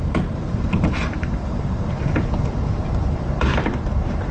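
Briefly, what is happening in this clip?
A clip-removal tool prying at stubborn plastic push clips in a Nissan 350Z's plastic wheel-well liner: scattered sharp clicks and knocks of plastic.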